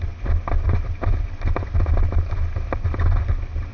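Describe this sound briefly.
Mountain bike descending fast on a rough dirt forest trail: a steady low wind rumble on the helmet camera's microphone, with constant rattling and knocking from the bike jolting over roots and stones.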